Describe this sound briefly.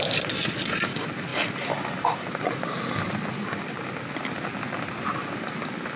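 Knife slicing an onion on a wooden log-slice board.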